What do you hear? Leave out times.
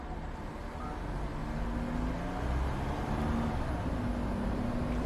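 City traffic and road noise from a moving car: a steady rush of tyres and engines.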